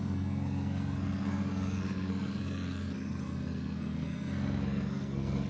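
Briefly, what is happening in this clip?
Farm tractor's diesel engine running steadily at road speed, heard from on board, with wind and road noise over it.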